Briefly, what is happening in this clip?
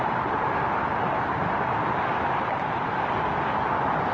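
Steady roar of highway traffic: tyres and engines of cars and tractor-trailers passing on the road.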